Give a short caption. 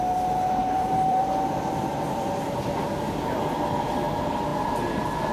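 Inside a moving SMRT Kawasaki C151B metro car: the steady rumble of the wheels on the rails with the whine of the traction equipment.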